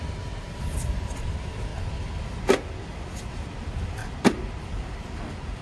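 Two sharp plastic clicks, nearly two seconds apart, as the evaporative air cooler's pull-out water tank is handled and pushed into place, over a steady low rumble.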